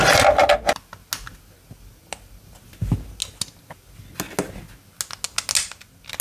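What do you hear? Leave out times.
Hard plastic clicks and taps as 3D-printed PETG miniature vice parts are handled and fitted together, scattered irregularly with short pauses.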